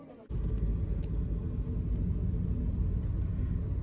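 Steady low rumble of engine and road noise inside a moving car's cabin, starting abruptly about half a second in.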